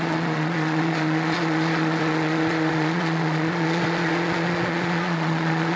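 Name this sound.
race car engine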